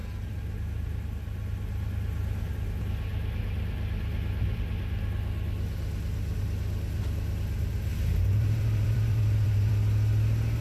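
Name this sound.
van engine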